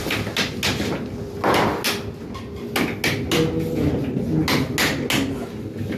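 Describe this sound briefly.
A series of about a dozen irregular sharp clicks and knocks.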